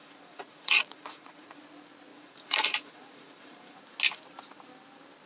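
Sharp clicks from handling hair-styling tools, a comb and a flat iron, over a near-silent background. There is about one click every second or so, and a quick flurry about two and a half seconds in is the loudest.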